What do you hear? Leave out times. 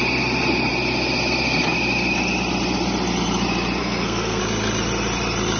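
JCB 3DX backhoe loader's diesel engine running steadily while the backhoe digs soil.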